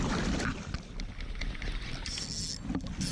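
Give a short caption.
Loud crackling, rustling noise of an angler fighting a hooked king salmon in a river: clothing and gear rubbing close to the microphone over moving water, thick with sharp ticks.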